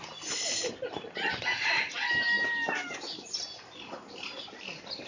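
Birds calling, including one held call lasting under a second, a little after two seconds in. There is a short rustle about half a second in.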